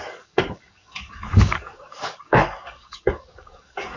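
People clambering through a rock cave passage: scattered scuffs, knocks and breaths in short separate bursts, with near-silent gaps between them.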